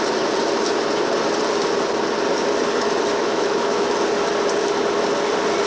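A steady mechanical drone: one constant hum over an even hiss, with no change in pitch or level.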